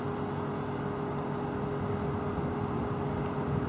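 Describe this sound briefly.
Steady drone of idling jet engines, with a constant whine over a low hum.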